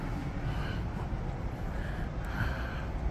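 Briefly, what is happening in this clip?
Steady outdoor urban background noise with a low rumble, and a few brief snatches of distant voices.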